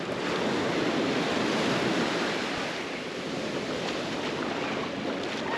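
Small sea waves breaking and washing up a sandy shore, the surf swelling louder about half a second in and easing off again.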